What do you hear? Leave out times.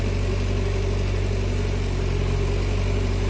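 JCB 3DX backhoe loader's diesel engine running steadily while its backhoe arm works.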